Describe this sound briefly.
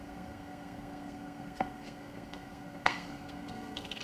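A few soft crackles and ticks as a folded paper user manual is handled and opened, over a faint steady hum.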